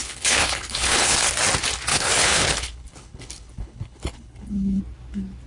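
Clear plastic packaging crinkling and rustling as a product is worked out of its bag, for about three seconds, then stopping; a few light clicks of plastic parts being handled follow.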